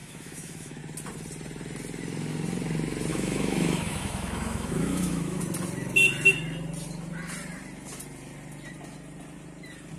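A motorcycle engine passing on the street, growing louder toward the middle and then fading away, with two short high beeps about six seconds in.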